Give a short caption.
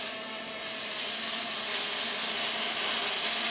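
OTC industrial welding robot's pulsed MIG arc laying a weld along a steel beam.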